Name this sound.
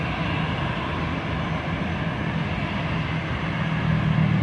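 jet airliner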